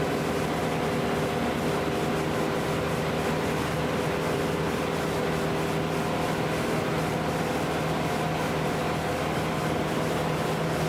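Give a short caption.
Steady drone of a 1974 Cessna 177B Cardinal's four-cylinder Lycoming engine and propeller, running at constant power in flight, heard from inside the cockpit with wind and airframe noise. The pitch and loudness hold unchanged throughout.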